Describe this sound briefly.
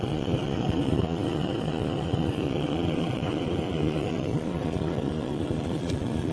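Handheld butane blowtorch screwed onto a gas cartridge, its flame burning with a steady rushing hiss as it sears fish skin.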